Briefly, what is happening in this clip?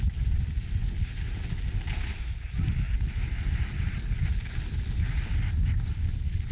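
Wind buffeting the camera's microphone in an uneven rumble during a ski descent, over a steady hiss of skis sliding on packed, groomed snow.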